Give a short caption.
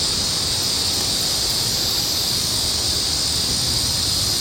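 Steady chorus of insects, a continuous high shrill with no break.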